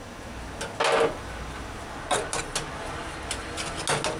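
A metal ladle clinking against a stainless steel saucepan while stew is scooped out: one louder clatter about half a second in, then several light, scattered clinks.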